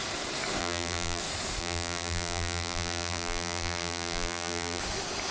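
Henrob 2000 oxy-acetylene torch cutting half-inch hot-rolled steel: the cutting oxygen and flame give a steady hiss over a low rumble. The hiss starts abruptly as the oxygen jet comes on.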